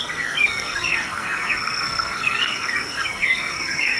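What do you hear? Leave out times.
African dawn chorus: many birds chirping and whistling in quick overlapping calls, over a steady high-pitched insect trill.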